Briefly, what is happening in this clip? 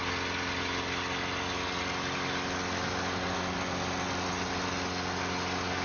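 Laser 230 aerobatic monoplane's piston engine and propeller, heard on board, droning steadily in flight over rushing air noise. The engine note shifts slightly in pitch now and then through the manoeuvres.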